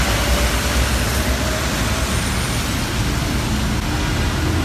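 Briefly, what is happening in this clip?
City bus running, heard from inside the moving bus, its engine loud and low.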